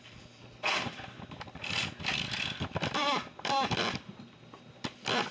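Rustling and knocking as a phone camera is handled and swung about, with two short, wavering, high-pitched vocal sounds about three seconds in and a sharp knock near the end.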